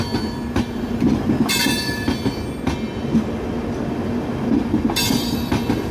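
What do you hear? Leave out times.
LHB passenger coaches rolling past with a steady rumble.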